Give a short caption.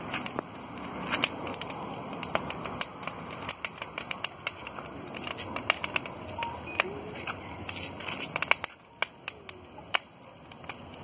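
Large bonfire of branches burning, the wood crackling with many irregular sharp pops.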